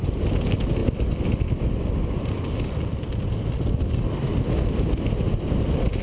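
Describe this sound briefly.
Wind buffeting a helmet-mounted GoPro's microphone, mixed with tyres rolling over dirt and gravel and the bike rattling during a fast downhill mountain bike descent.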